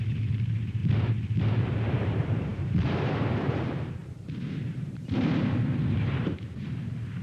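Heavy gunfire and explosions of a tank battle: several blasts a second or two apart, each trailing off in a low rumble.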